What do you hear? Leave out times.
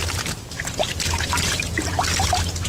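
Creek water splashing and trickling as a hand scoops and swishes it in a shallow rocky stream, in irregular bursts with short pauses between.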